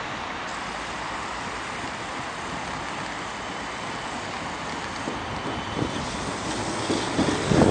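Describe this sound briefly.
Three-section 71-931M Vityaz-M low-floor tram approaching and passing close by.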